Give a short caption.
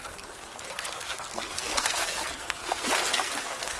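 Lake water lapping gently on a gravel shore.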